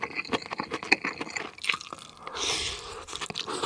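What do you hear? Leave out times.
Close-miked eating sounds: wet chewing and smacking of pork rice soup, with the clicks of wooden chopsticks against a ceramic bowl.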